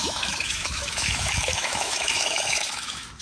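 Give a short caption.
Stream water running and trickling steadily.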